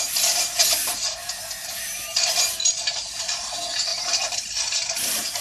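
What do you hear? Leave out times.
Robosen Bumblebee robot's servo motors whirring as it swings its arms through an attack routine, in stretches with short pauses between moves.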